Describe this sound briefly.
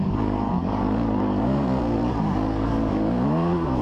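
Off-road dirt bike engine under race throttle, its pitch climbing and dropping repeatedly as the rider rolls on and off the gas.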